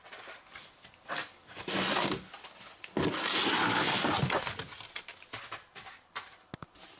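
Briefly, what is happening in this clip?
Cardboard case and blister-carded Hot Wheels cars being handled: irregular rustling, scraping and light knocks.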